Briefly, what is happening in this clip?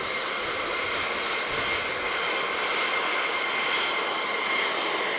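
Embraer Legacy 600 business jet taxiing, its two rear-mounted Rolls-Royce AE 3007 turbofans running with a steady whine that grows slowly louder as the jet comes closer.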